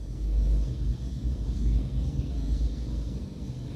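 A low, steady background rumble.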